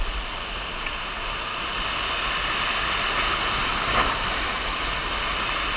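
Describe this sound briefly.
Whitewater rapids rushing steadily around an inflatable raft.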